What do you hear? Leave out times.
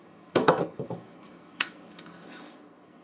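Hand disassembly of a plastic cordless drill: a screwdriver clicking in the housing screws and the plastic shell tapping and knocking as it is handled and pulled apart. Scattered light clicks.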